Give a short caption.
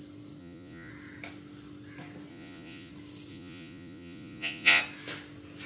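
A metal spoon knocking against a nonstick pan.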